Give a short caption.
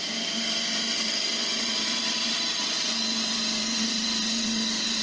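Laguna 1836 wood lathe running with a steady hum while a turning tool cuts the outside of a spinning spalted beech blank, giving a steady hiss of shavings.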